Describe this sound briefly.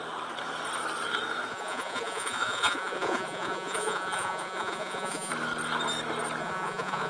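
LGB G-scale model streetcar running along garden track: its electric motor and gearing give a steady hum, with scattered clicks from the wheels on the rails.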